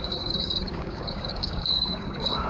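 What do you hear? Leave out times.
Wind buffeting the microphone over water sloshing at a rocky lake shore, with a few short louder splashes.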